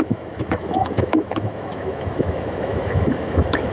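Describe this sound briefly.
Heavy rain and strong wind beating on an outdoor webcam: raindrops striking the camera and its built-in microphone as sharp, irregular ticks over a steady rush of wind and rain.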